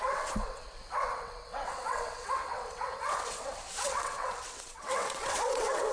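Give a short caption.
Hog-hunting dogs barking repeatedly in quick runs.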